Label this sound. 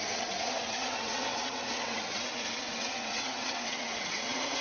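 power tool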